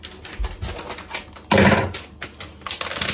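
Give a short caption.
A small plastic packet of black sesame seeds crinkling as it is handled and snipped open with scissors.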